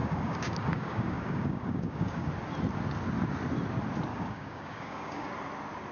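Wind buffeting the microphone: a low, uneven rumble that eases off about four and a half seconds in.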